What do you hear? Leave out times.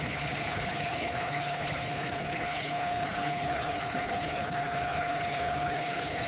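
Deutz-Fahr AgroStar 6.81 tractor's six-cylinder diesel running steadily under load as it pulls a Dewulf trailed harvester, the harvester's machinery running with it and a steady high whine throughout.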